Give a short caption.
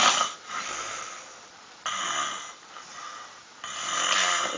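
A sleeper snoring loudly.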